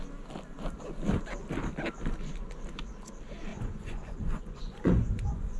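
Knife cutting into a raw head of white cabbage on a wooden board: irregular crisp crunches and clicks as the tight leaves split, with a fuller knock about four and a half seconds in.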